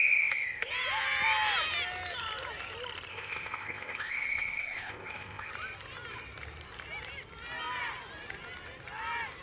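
A referee's whistle gives a short blast with a slight fall in pitch right at the start, blowing full time. Then a group of young children's high-pitched voices shout over one another, loudest a second or two in, with more shouts near the end.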